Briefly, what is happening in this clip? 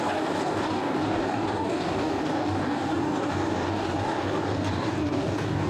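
A pack of dirt-track modified race cars running together at low speed, a steady, loud rumble of many engines as the field rolls around under caution and lines up for a restart.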